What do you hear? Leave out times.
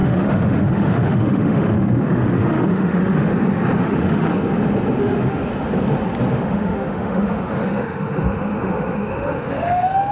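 Low-floor electric trams running on street track.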